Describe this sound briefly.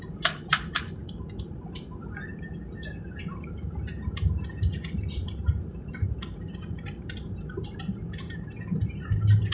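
Airliner cabin noise during taxi.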